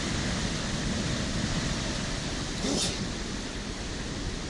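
Storm waves from the lake washing in over a flooded trail: steady rushing water, with wind buffeting the microphone. A brief faint sound about three seconds in.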